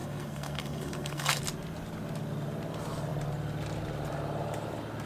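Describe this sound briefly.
A steady low motor hum.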